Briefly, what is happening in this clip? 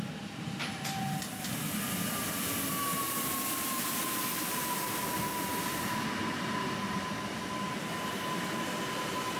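Newag Impuls electric multiple unit approaching and passing on the adjacent track.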